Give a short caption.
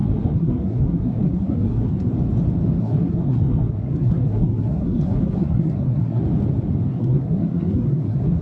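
Steady low rumble of an Airbus A330-300 in flight heard inside the passenger cabin: engine noise and airflow over the fuselage, even and unbroken.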